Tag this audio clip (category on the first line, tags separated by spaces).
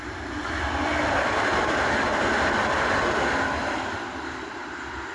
Soundscapes > Urban
field-recording Tram